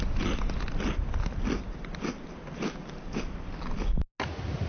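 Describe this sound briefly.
Frazzles bacon-flavoured corn crisps being bitten and chewed close to the microphone.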